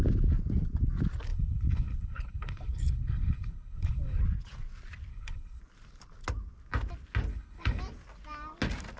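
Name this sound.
hand saw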